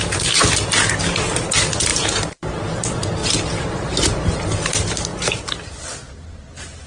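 A hand squishing and pressing crunchy slime packed with foam beads, giving dense, irregular crackling and popping. The sound breaks off for an instant about two and a half seconds in, then thins out and grows quieter over the last couple of seconds.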